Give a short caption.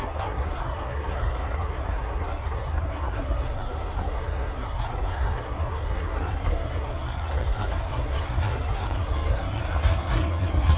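Class 33 diesel-electric locomotive, its Sulzer eight-cylinder engine rumbling low, approaching with its coaches and growing steadily louder as it nears. A small bird chirps repeatedly in short high notes.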